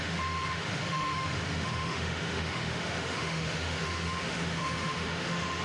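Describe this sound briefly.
Antique farm tractor engine running hard under full load while pulling a weight-transfer sled.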